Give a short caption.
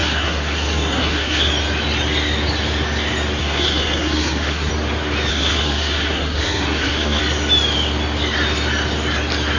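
A large flock of blackbirds calling from the treetops: a dense, continuous chatter of many short overlapping chirps, over a steady low hum.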